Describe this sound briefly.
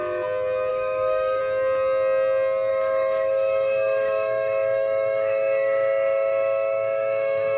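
Federal Signal Thunderbolt civil defense siren with a 5/6-port chopper sounding the steady Short Alert signal.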